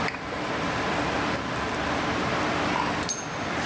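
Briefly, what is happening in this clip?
Light metallic clinks from a hand screwdriver and small bolts being worked at a motorcycle's front fender mounts, a few times, over a steady background hiss.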